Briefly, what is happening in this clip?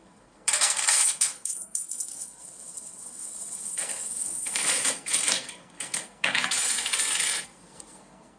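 Metal coins clinking and rattling together in several separate bursts, with a high metallic ring, as they are handled and added as weight to a small steel vessel.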